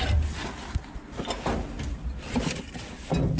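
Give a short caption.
Cardboard boxes and plastic wrap rustling and crunching as boxes of ceramic dishes are lifted, shifted and stepped on.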